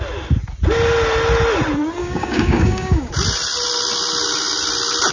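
Geared electric motors of a Huina RC excavator whining as the boom and bucket move. A first run starts about half a second in and drops lower in pitch partway through, with some crackling. A second, louder run follows and cuts off suddenly with a click.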